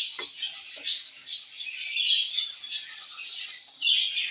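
Small birds chirping over and over in quick, high, short notes, with a couple of soft knocks of a wooden spatula against the pan in the first second.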